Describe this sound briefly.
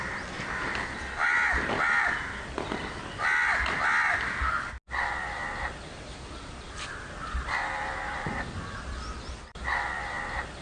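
Crows cawing repeatedly, in loud separate caws.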